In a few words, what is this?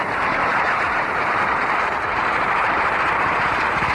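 firework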